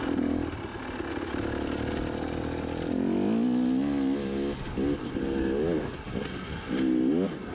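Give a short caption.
2019 KTM 300 XC-W TPI two-stroke dirt bike engine being ridden on a trail, revving in repeated throttle bursts with its pitch rising and falling, including a run of quick throttle blips.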